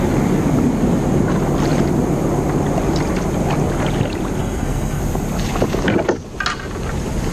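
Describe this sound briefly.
Kayak moving through still creek water under paddle.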